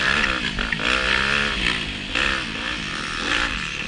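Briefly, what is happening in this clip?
Dirt bike engine revving up and down over and over as the rider accelerates and shifts round a motocross track, heard from a helmet-mounted camera, with scattered sharp knocks as the bike hits ruts and bumps.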